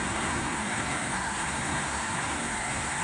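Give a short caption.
2005 Kubota BX23 sub-compact tractor's three-cylinder diesel engine running steadily as the tractor is driven.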